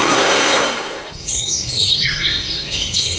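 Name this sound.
bird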